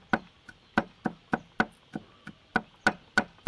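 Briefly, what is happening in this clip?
Knife chopping garlic cloves on a thick wooden chopping block.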